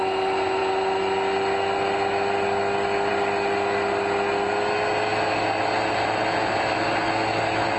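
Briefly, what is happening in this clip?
Electric motor and pusher propeller of an X-UAV Talon RC plane in flight, heard from its onboard camera: a steady, loud whine whose pitch shifts slightly a few times.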